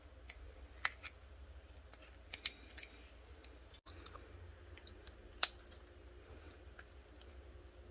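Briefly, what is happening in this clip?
Scattered faint crinkles and sharp clicks of clear plastic tape and a glitter-filled tape squishy being handled and squeezed by fingers, over a low steady hum.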